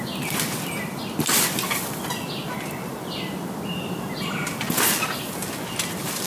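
Bounces on a backyard trampoline: sharp slaps of the trampoline mat as she lands, the loudest about one and a half seconds in and another about five seconds in.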